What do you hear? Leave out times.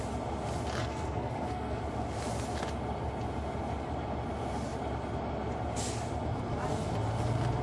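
Caterpillar C9 ACERT diesel engine of a Neoplan AN459 articulated bus, heard from inside the bus, running steadily with a few brief hisses.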